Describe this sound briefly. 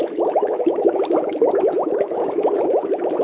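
Aquarium water bubbling steadily: a dense, even stream of small pops and gurgles.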